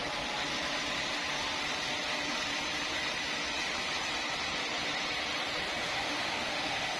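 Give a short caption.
Band sawmill blade cutting lengthwise through dry mahogany.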